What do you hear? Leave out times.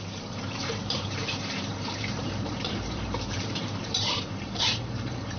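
Metal spatula scraping and clacking against a wok while fried rice is stir-fried, over a steady frying sizzle.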